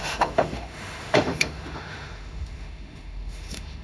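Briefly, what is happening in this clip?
Crockery and glassware clinking and knocking as items are picked up and moved about, about half a dozen sharp clinks spread irregularly over a faint steady background.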